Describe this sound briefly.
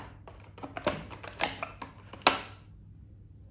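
Stationery and its plastic packaging being handled.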